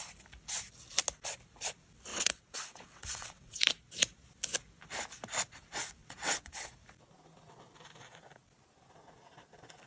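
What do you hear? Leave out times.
Paper stickers peeled off their backing sheet and pressed onto a grid-paper journal page, making many short crackles and taps.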